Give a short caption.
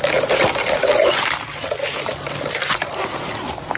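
Traxxas TRX-4 RC crawler driving over rough ground and through grass: uneven electric drivetrain noise, tyres scrabbling and grass brushing, with a few sharp knocks.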